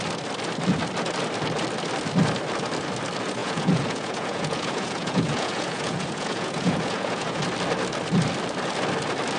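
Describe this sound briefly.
Rain falling steadily on a car's roof and windscreen, heard from inside the cabin.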